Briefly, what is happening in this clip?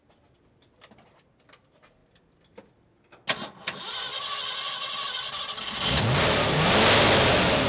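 1966 Ford F-100's V8 engine being started after a few faint clicks.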